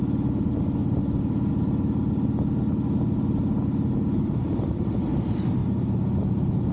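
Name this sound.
motorcycle engine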